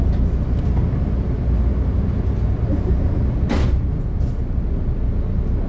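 Steady low rumble inside a Budd gallery commuter coach, with one sharp clunk a little past halfway through.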